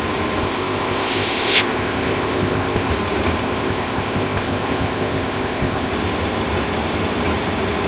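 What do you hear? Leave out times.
Diesel locomotive idling at a standstill: a steady low engine rumble with a constant hum.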